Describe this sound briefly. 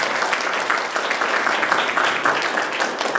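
Small audience applauding.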